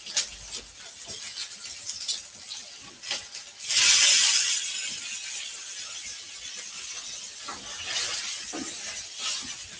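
Sesame-crumbed chicken tenders frying in a pan: a sudden burst of sizzling about four seconds in that dies down to a steady, quieter sizzle, with light clicks and knocks of a utensil against the pan.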